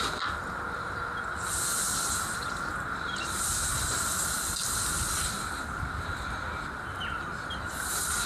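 Water spraying from a garden hose, a hiss that comes and goes in spells of a second or two. Two sharp clicks just at the start.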